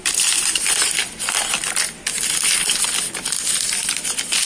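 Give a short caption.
A crumpled paper invoice crinkling and rustling as it is handled and unfolded.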